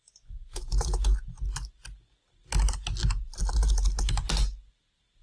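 A hand rapidly patting a scalp to work in hair powder, in two bursts of quick, thudding taps, each about one and a half to two seconds long.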